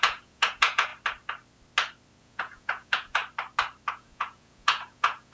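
Chalk writing on a blackboard: a quick, irregular run of short tapping and scratching strokes as letters are written out, with a brief pause about halfway through.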